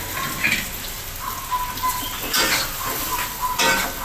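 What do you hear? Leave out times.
Hot cooking oil sizzling as battered tofu fries, a steady hiss with scattered sharp crackles and pops.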